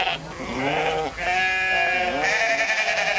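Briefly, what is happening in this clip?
A herd of goats bleating, many overlapping calls one after another.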